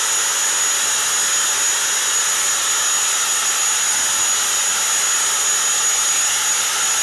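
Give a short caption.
Homemade leaf blower running steadily: a loud rush of air with a constant high-pitched whine.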